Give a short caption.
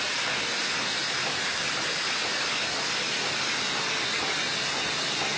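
Steady, even hiss from a running automatic bottle-cap lining machine at work.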